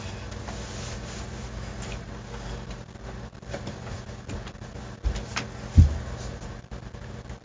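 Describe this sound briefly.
Room tone with a low steady hum.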